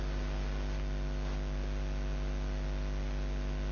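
Steady electrical mains hum, a low drone with a ladder of evenly spaced higher tones, over a faint even hiss.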